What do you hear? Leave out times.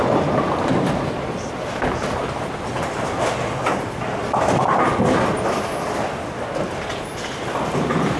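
Bowling alley ambience: indistinct voices of nearby bowlers, with occasional sharp knocks of balls and pins.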